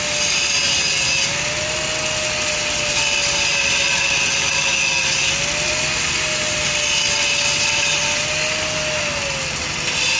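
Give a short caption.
Dual-torch automatic pulsed MIG (PGMAW) welding on 16-inch steel pipe.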